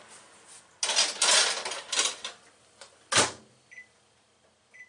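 A metal mini muffin pan clattering as it is slid into an over-the-range microwave oven, then the oven door shutting with a sharp knock about three and a half seconds in. Short high keypad beeps follow as the oven's control panel is set.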